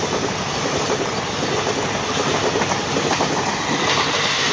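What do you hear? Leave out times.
Electric-hauled passenger train of ICF coaches rushing past close by.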